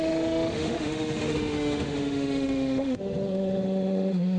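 Kawasaki Ninja ZX-6R's inline-four engine running under way, its pitch easing slowly down, then dropping to a lower note about two and a half seconds in as the bike shifts up a gear, and holding steady after. Wind rush runs under the engine.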